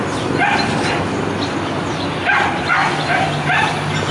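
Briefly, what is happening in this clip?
A dog barking repeatedly, in bouts of several quick barks with short pauses between bouts, over a faint steady background.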